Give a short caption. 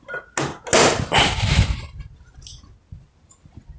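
Packaging and parts being handled while unboxing a moving-head beam light.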